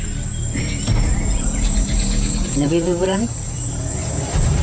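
Rainforest insects trilling in one steady high note over a low rumble. About three seconds in, a short wavering, voice-like call rises and falls.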